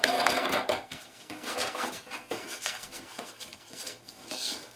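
Clicks, taps and rubbing of a hard plastic tote and its plastic bulkhead fitting as the fitting's nut is threaded on by hand. The handling is loudest in the first second, then goes on as scattered lighter clicks.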